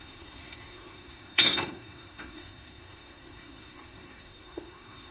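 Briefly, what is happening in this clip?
A thin egg omelette frying gently in a small pan on a gas hob: a steady soft sizzle.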